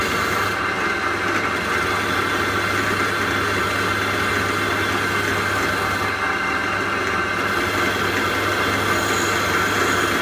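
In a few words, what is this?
wire wheel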